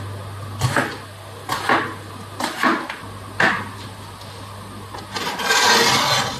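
Chef's knife chopping vegetables on a cutting board: five sharp knocks about a second apart, then a longer scraping rustle lasting about a second.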